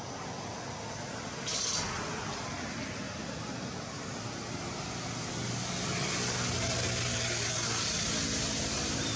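Engine of a passing motor vehicle: a steady drone that swells to its loudest about six and a half to seven and a half seconds in and then fades, over a constant low background hum, with a brief sharp click near one and a half seconds in.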